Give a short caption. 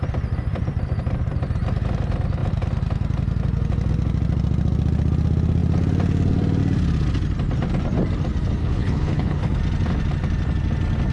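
Kawasaki Vulcan 900's V-twin engine running as the motorcycle cruises at low speed.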